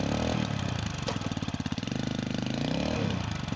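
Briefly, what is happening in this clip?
Quad bike engine running and being revved while it is ridden.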